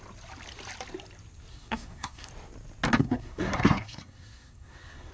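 Plastic bucket dipped into the water alongside a kayak and lifted back in full: water splashing and sloshing, loudest about three seconds in, with a few light knocks.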